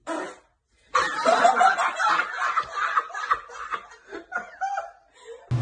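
A man laughing hard and long, in a string of loud peals that fades out a little before the end. Near the end a steady low hum with a hiss starts abruptly.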